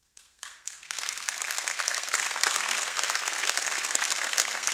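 Audience applause breaking out after a brief hush: a few first claps about half a second in, swelling within a couple of seconds into full, steady clapping.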